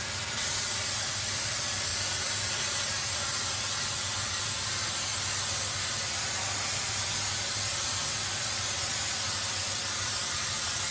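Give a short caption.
Doff superheated steam cleaner lance jetting steam and scalding water onto patio slabs: a loud, steady hiss of the high-pressure spray, with a steady low hum underneath.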